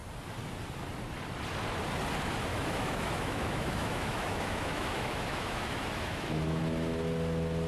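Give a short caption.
Ocean surf.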